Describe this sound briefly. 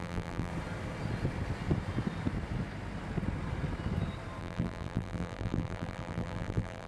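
A van driving along a road, heard from inside the cab: steady engine hum and road rumble with some wind noise on the microphone.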